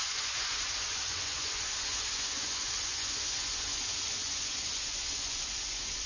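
Hot sugar water poured into ghee-roasted wheat flour in a hot frying pan, hissing and sizzling hard as it boils up into froth. The hiss starts suddenly and slowly dies down.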